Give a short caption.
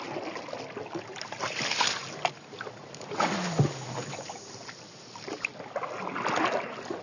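Water splashing and sloshing around a small boat.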